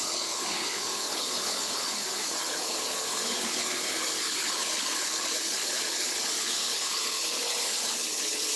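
CNC plasma cutter with an LGK-63 IGBT air plasma power source running: a steady, high-pitched hiss of the torch's air and arc, growing a little louder toward the end.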